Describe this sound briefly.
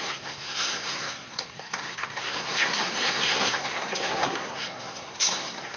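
Granulated sugar poured from a plastic bag into a plastic bucket of water.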